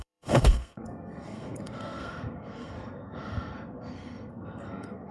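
Two heavy thuds of blows landing in a fist fight, under a second apart. Then a man pants hard, a breath about every second and a half.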